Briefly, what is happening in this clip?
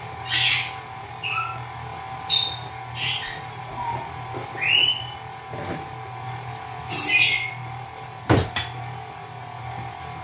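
Pet parrots squawking.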